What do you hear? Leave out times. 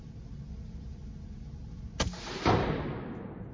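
AR-15 rifle firing .223 Remington in an indoor range.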